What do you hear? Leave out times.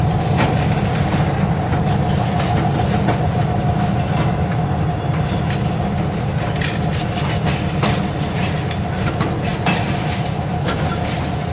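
Loaded flatcars of a track-repair freight train rolling slowly past, with a steady low rumble and wheels clicking over rail joints.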